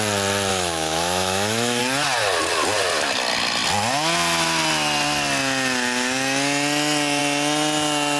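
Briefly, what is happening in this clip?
Stihl two-stroke chainsaw running at full throttle as it cuts down into lake ice. Its pitch sags under the load.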